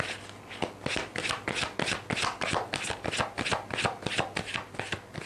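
A deck of tarot cards being shuffled by hand: a quick, rapid run of card slaps and riffles, about five a second, thinning out and stopping near the end.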